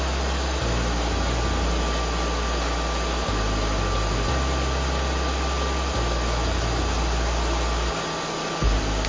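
Kaiser KHD-5320 hair dryer running, a steady rush of air blowing into a wind-meter probe. It stops with a sharp click near the end.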